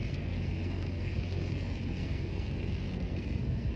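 Inside a car driving through heavy rain: a steady low hum of the engine and tyres on the wet road, with the hiss of rain on the car's body and windscreen.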